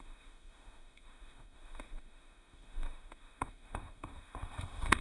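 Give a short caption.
Footsteps and rustling through tall grass.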